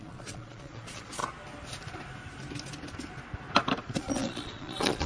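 A few light knocks and scrapes as a metal bar is poked in among bricks and stones: one about a second in, then a cluster near the end. A faint steady low hum runs underneath.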